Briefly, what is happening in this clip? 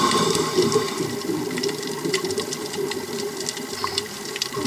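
Scuba diver breathing through a regulator underwater.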